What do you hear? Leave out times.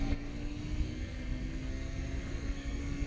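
Honda VTR250's V-twin engine pulling away and accelerating.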